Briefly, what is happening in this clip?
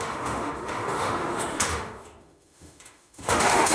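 Removable tray being slid into the bottom of a steel dog crate, scraping along the cage frame in two long pushes.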